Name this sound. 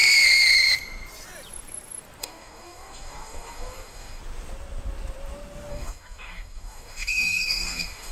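wind noise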